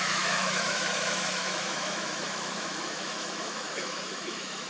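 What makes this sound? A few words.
ambient noise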